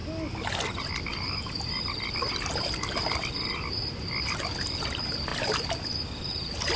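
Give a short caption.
Frogs croaking in short runs of repeated calls over a low, even background hiss.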